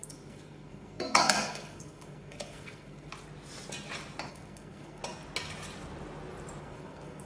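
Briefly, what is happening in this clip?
A spoon stirring and tossing a wet sliced-pork salad in a stainless-steel bowl.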